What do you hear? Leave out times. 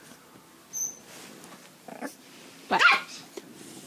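Pomeranian barking close up.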